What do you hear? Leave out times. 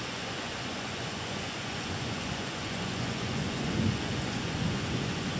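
Thunderstorm: steady rain hissing.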